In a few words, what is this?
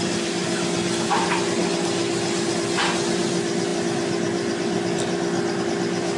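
machine hum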